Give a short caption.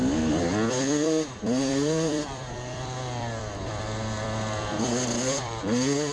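Dirt bike engine revving up and down over and over as the rider works the throttle and shifts.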